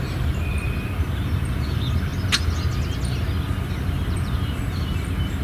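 Common grackle giving a single short, harsh, unmusical note about two and a half seconds in, over faint scattered chirps of small songbirds.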